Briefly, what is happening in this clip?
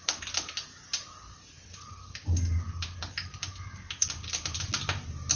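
Mustard seeds frying in hot coconut oil in a small pan, sizzling and spluttering with a rapid, irregular string of sharp pops and crackles: the tempering stage, with the seeds bursting in the oil.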